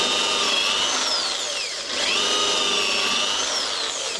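Corded electric hand drill running while boring a hole through a plywood sled. The motor's pitch sags about a second in and picks back up, then winds down and stops at the end.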